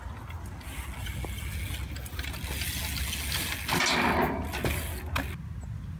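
BMX bike tyres rolling and scuffing over dirt and dry leaves, building to one loud scuff a little under four seconds in that dies away and stops abruptly about a second and a half later. Wind rumbles on the microphone underneath.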